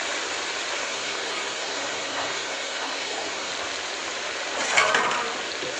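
Chicken and potato curry sizzling steadily in an iron karahi. About four and a half seconds in, a spatula scrapes through it briefly as it is stirred.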